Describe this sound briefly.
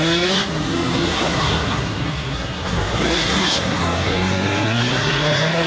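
Honda police motorcycle engine accelerating and easing off as it is ridden through a tight course of S-bends and corners.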